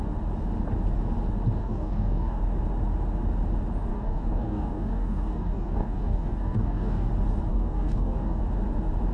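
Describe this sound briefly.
Steady low rumble of a car's road and engine noise, heard from inside the cabin while cruising at speed.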